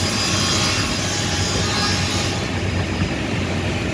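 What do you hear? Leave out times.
Steady whir of an electric motor.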